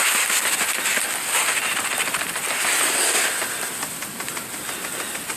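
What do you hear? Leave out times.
Partridge pecking and scratching in dry leaves and seed litter around a boot.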